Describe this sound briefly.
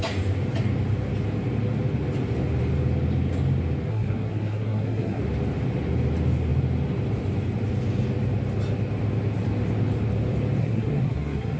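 Cabin noise inside a moving road vehicle.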